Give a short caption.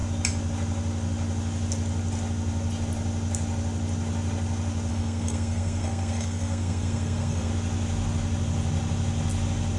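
Steady low machine hum from a running motor or appliance, with a few faint clicks of a metal fork against a plate.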